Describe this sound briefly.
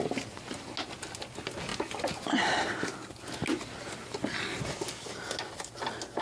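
Scattered clicks and light knocks of bolts, tools and plastic parts being handled around the timing belt cover of an engine bay, while wiring is moved aside.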